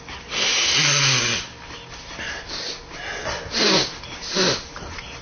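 A person snorting powdered snuff up the nose: one long, hard sniff about half a second in, then three shorter sniffs and snorts.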